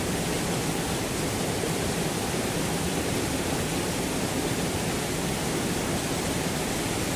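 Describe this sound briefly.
Rushing water of a small rocky stream cascading over boulders.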